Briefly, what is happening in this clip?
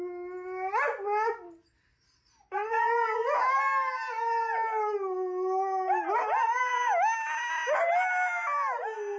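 Siberian huskies howling.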